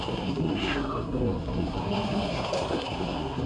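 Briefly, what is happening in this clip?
Water splashing and rushing around a large bull redfish held at the surface beside a boat while it is revived, with wind rumbling on the microphone.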